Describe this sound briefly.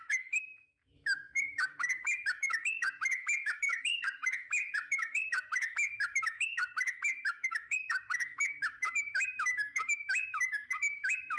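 Yellow-vented bulbul (trucukan) singing a long run of rapid, bubbling, chattering notes, broken by a few short silences.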